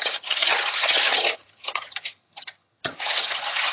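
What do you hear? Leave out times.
Trading card pack wrappers being torn open and crinkled by hand, in irregular bursts of rustling with short pauses between.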